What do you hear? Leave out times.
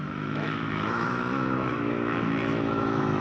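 Motocross dirt bike engines revving hard as the bikes race past over a jump, the pitch climbing and dropping again and again with the throttle and gear changes, several bikes overlapping at once.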